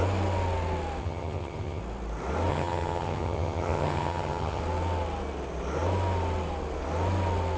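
Triumph Acclaim's 1.3-litre Honda-built four-cylinder engine, just started from cold and warming on part choke, revved five times from the throttle linkage. Each rev rises quickly and then settles back to a fast idle.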